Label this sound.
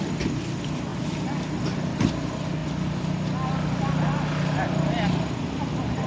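voices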